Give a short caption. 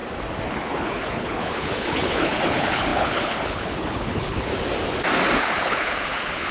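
Small waves breaking and washing up a sandy beach.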